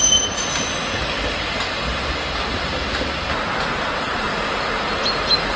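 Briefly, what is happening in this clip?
Steam tank locomotive hauling a passenger train, running with a steady hiss of steam from its open cylinder drain cocks.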